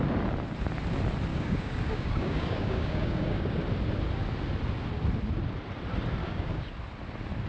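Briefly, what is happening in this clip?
Airflow buffeting a helmet camera's microphone under an open parachute canopy.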